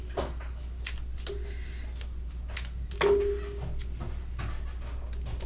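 Scattered light clicks, taps and rustles of hands handling a paper die-cut piece and a roll of thin 3D foam tape on a desk.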